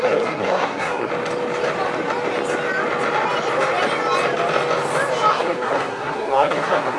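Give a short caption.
Blackpool's illuminated Western Train tram running along the track, heard from inside the carriage: a continuous rolling noise.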